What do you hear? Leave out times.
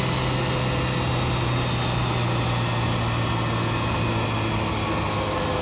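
Intake sound of a Chevrolet Corsa 1.4 four-cylinder engine breathing through an open cone air filter.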